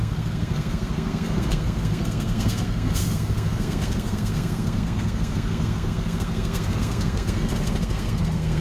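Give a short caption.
A vehicle's engine running steadily while driving.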